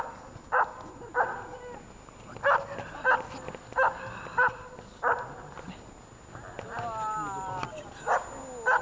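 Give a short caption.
German Shepherd barking at the helper during bite-work agitation.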